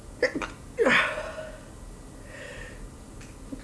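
A woman sneezes into her hand about a second in, after two short catching breaths.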